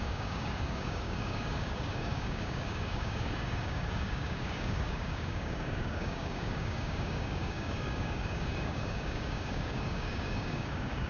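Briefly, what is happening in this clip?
Sur Ron electric dirt bike riding through city traffic: a steady rush of wind and road noise, with a faint whine gliding up and down in pitch.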